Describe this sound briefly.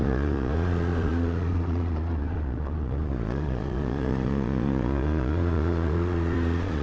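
Can-Am ATV engine running under throttle while riding across loose dirt, revving up and dropping back several times.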